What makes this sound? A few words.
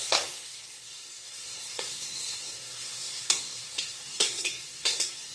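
spatula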